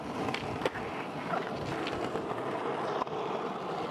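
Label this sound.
skateboard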